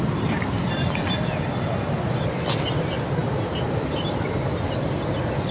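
Outdoor ambience: a steady low rushing noise with faint bird chirps scattered through it, and one sharp click about two and a half seconds in.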